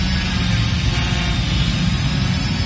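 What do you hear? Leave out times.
A small quadcopter's electric motors and propellers hum steadily while it hovers in position and altitude hold.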